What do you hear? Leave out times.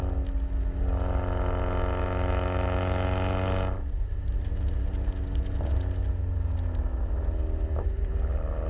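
Exhaust of a 2009 Chevy Cobalt SS's turbocharged 2.0-litre four-cylinder, running through a TurboXS RFL exhaust and catless downpipe, heard from outside the moving car.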